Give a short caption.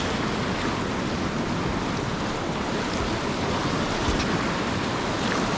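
Whitewater rapids of a steep mountain creek rushing and churning steadily around a kayak running down through them, heard close from the boat.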